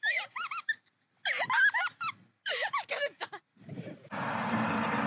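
Children squealing and laughing in short high-pitched bursts. About four seconds in, they give way to a steady rushing noise.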